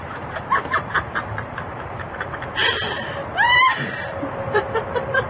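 A young woman laughing hard, in quick breathy bursts that rise to a couple of high-pitched squeals about two and three seconds in.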